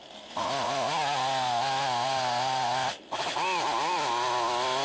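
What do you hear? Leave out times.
Gasoline chainsaw cutting into the base of a standing tree trunk at full throttle, its pitch wavering under load, with a few short breaks.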